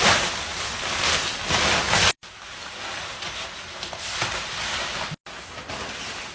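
Rustling and crinkling of a nylon inflatable Minion costume being handled and shaken out, in uneven bursts that break off abruptly twice.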